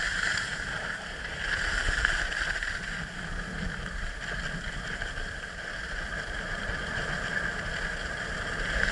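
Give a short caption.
Skis scraping over packed snow with wind rushing over the helmet-mounted microphone.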